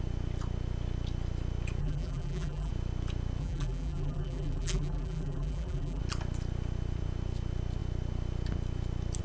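Close-miked chewing and eating of a spinach salad, with scattered sharp clicks and mouth smacks, over a steady low hum.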